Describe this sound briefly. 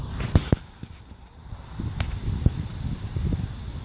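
Low, irregular rumble of handling and wind on the microphone with a few sharp clicks.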